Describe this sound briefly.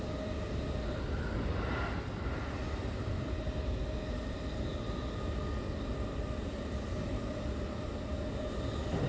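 Interior running noise of a JR East E531-series trailer car (SaHa, no motors) travelling at speed: a steady rumble of wheels on rail, with thin whining tones that drift slowly in pitch.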